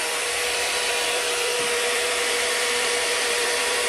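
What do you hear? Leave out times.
Handheld electric hair dryer running steadily: a rush of blown air over a steady motor whine.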